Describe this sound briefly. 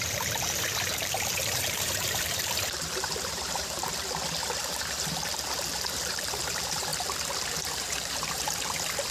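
Small rocky hillside stream trickling steadily over stones, its flow running low.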